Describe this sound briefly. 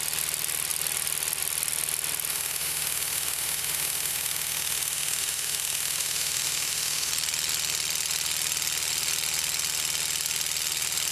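Mooney Mite light aircraft in cruise flight, heard from inside its small cockpit: the piston engine and propeller drone steadily, with a constant rush of wind noise over the canopy.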